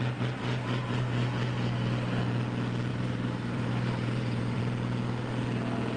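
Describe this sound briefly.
Farm tractor engine running at full throttle under heavy load while pulling a weighted sled, a steady, loud drone.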